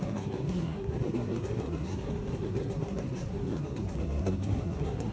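Car engine held at high revs, a steady drone that holds its pitch throughout.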